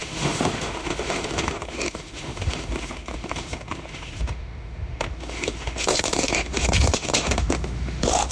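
Hollow plastic ball-pit balls clattering and rustling against each other as a hand digs through them. Sharper, louder plastic clacks come in the last few seconds as a plastic toy egg is handled.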